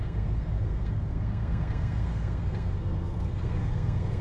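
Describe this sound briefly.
Steady drone of a semi truck's diesel engine and road noise heard inside the cab while driving.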